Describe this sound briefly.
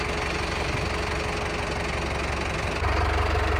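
Mahindra farm tractors' diesel engines running steadily at a low, rumbling idle.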